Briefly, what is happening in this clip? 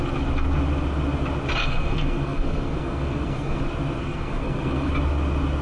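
Cat 308CR excavator's diesel engine and hydraulics running, heard from inside the cab, working harder in several stretches as it digs and dumps dirt, with a few sharp clunks.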